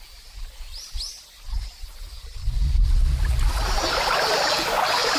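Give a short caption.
Shallow forest stream trickling and babbling over rocks.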